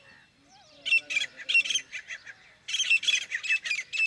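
Grey francolins calling: harsh, rapid runs of repeated ringing notes, one bout about a second in and a longer, denser run from about three seconds in.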